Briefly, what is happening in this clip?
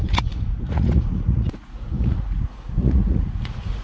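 Footsteps crunching over dry twigs and stones while wind rumbles on the microphone.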